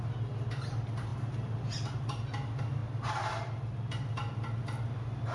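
A steady low machine hum, with two short hissing noises about three and five and a half seconds in.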